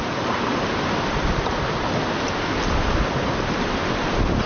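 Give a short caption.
River water rushing, a steady loud hiss, with wind buffeting the microphone in irregular low rumbles.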